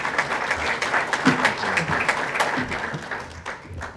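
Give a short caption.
Audience applauding.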